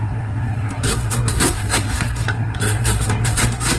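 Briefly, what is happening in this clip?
Small knife dicing an onion on a plastic cutting board.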